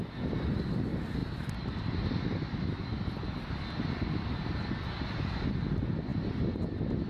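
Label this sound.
jet airliner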